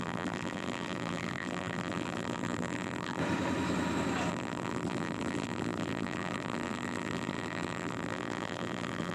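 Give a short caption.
Electric drive motor of a radio-controlled Tito Neri model tug boat running on the water: a thin whine whose pitch slowly rises and falls, over steady outdoor background noise.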